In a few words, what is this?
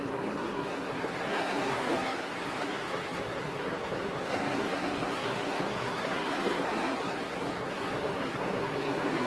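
ferry wake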